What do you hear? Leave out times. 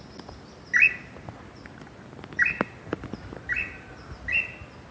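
Lambu pé roxo, a small tinamou, calling.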